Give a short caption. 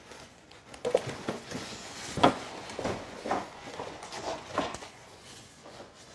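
Packaging being pulled off a boxed table saw: plastic wrap and cardboard rustling and crinkling, with irregular knocks and scrapes as the box and styrofoam end pieces are handled.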